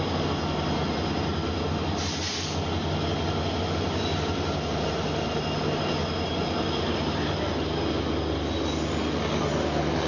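Diesel locomotive hauling a passenger express running through a station at speed, its engine giving a steady low hum as it passes close, then the coaches rolling past with wheel and rail noise and some wheel squeal. A brief hiss about two seconds in.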